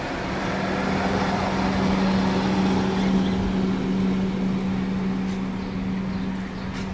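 Engine hum of a passing vehicle: a steady low drone that swells to its loudest around the middle and fades away.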